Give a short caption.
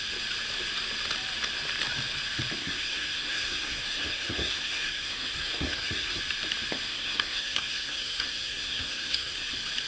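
Puppies scuffling with plush toys on carpet: scattered soft knocks and scrapes over a steady hiss.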